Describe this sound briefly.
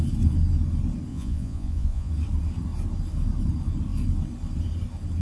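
A low background rumble that slowly fades, with a few faint small clicks and rustles of a needle and yarn being worked through crocheted fabric.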